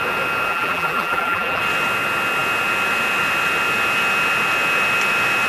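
Steady machine drone, an even rushing noise with a steady high whine running through it, unchanging throughout.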